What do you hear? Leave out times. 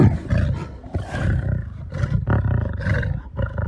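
Lions growling over a zebra carcass in several loud bouts.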